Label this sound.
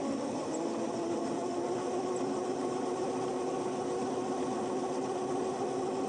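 go-kart motor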